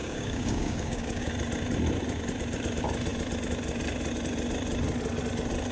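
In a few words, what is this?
dirt bike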